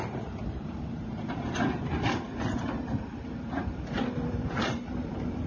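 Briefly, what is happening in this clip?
Hitachi Zaxis hydraulic excavator's diesel engine running under load, with its steel bucket scraping and clanking against rock and gravel.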